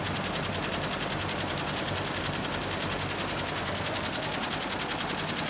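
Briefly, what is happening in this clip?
Computerised embroidery machine stitching at speed.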